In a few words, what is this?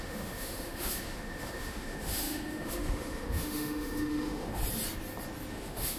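footsteps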